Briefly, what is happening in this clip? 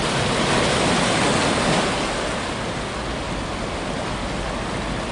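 Ocean surf.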